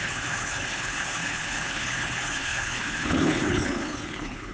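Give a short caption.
Corded electric drill with a hole saw cutting into a plastic bucket.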